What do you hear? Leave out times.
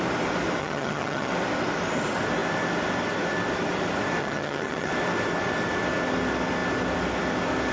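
Willemin-Macodel 408MT CNC mill-turn machine running a cutting cycle behind its closed door, flood coolant spraying against the window: a steady machine wash with faint spindle tones.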